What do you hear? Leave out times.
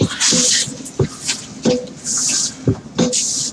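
Trading cards and a clear plastic card holder handled with gloved hands: a steady run of small irregular clicks and taps.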